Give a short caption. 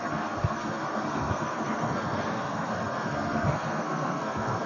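Steady background noise of the recording, an even hiss with a low rumble under it.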